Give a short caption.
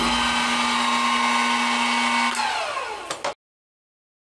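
Grizzly G0704 milling machine's spindle motor running steadily while drilling a steel plate.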